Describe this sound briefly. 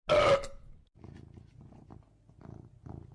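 Domestic cat gives one short, loud cry.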